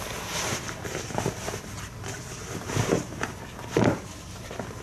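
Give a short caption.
Soft leather rustling and scuffing as a sewn leather coat sleeve is worked through by hand and turned right side out.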